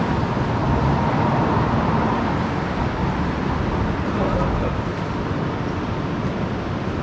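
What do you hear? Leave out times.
Outdoor street ambience: a steady rush of wind on the microphone with traffic noise.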